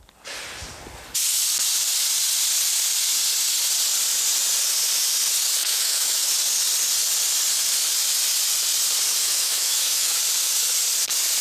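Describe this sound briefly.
Compressed-air paint spray gun (gravity-feed) hissing steadily as it sprays paint onto an engine block.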